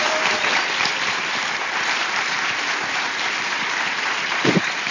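Audience applauding, swelling up within about half a second and then holding steady.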